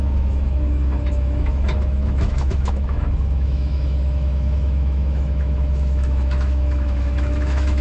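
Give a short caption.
Kobelco SK210 excavator's diesel engine and hydraulics running under load, a steady low drone with a whine that steps up and down in pitch as the controls are worked.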